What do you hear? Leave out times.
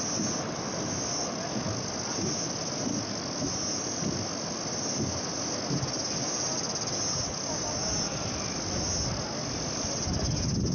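A steady high chorus of cicadas with footsteps on a boardwalk.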